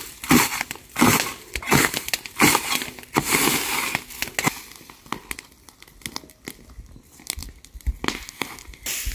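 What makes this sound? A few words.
hoe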